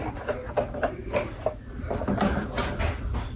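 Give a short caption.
A spatula and a metal sheet pan being handled on a stovetop: scattered clinks, scrapes and knocks.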